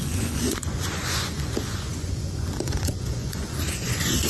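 Apple Watch Ultra's cardboard box being opened by hand: paper rustling and tearing, with four sharp snaps spread through it and a louder tearing rasp near the end.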